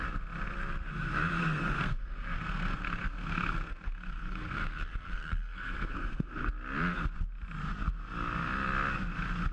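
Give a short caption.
Suzuki motocross bike engine revving hard, its pitch climbing and dropping again and again as the rider accelerates, shifts and brakes around the track, with rattling and wind on the bike-mounted camera.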